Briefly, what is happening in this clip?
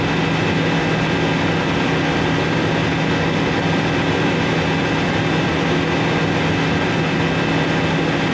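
Haas VM3 CNC vertical machining centre running, with its table traversing along its axes: a steady machine hum with several constant tones.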